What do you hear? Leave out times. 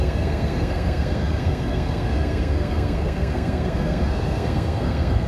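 Freight train of covered hopper cars rolling past.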